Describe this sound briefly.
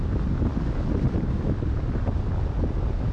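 Wind buffeting the microphone over the wash of open-sea waves: a steady, low-heavy rush with no breaks.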